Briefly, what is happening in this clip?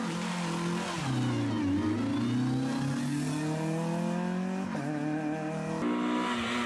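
Renault Clio Cup race car's four-cylinder engine driven hard, its revs climbing and dropping again and again through gear changes and lifts for corners. It is heard in four separate passes, each breaking off abruptly.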